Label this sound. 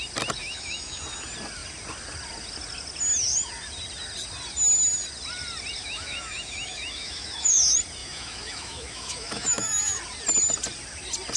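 birds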